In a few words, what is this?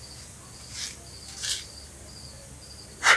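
cricket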